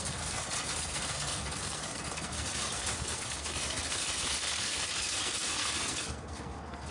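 Wire shopping trolley rattling as it is pushed along wet concrete, loudest a little past the middle and dropping off sharply near the end.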